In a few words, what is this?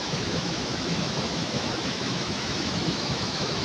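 waterfall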